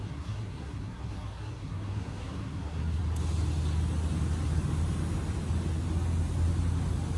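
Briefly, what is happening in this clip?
Car-wash pressure washer running steadily while its water jet hisses against a car's body.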